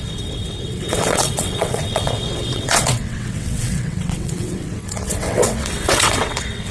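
Handmade jewellery being handled and picked up: rustling with a few sharp clicks and knocks of beads and pendant pieces. The loudest click comes about three seconds in and another cluster about six seconds in, over a steady low hum.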